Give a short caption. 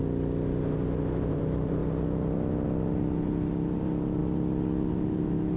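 Engine of a vehicle driving a winding road.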